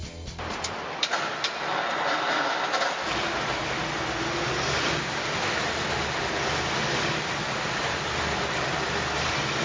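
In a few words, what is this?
truck engine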